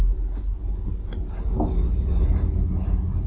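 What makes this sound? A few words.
room noise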